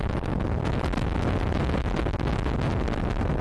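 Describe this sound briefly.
Wind buffeting the camera's microphone: a loud, steady low rumble that covers any sound from the match.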